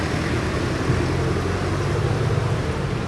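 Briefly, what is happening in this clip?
Street traffic: a motor vehicle's engine running steadily close by.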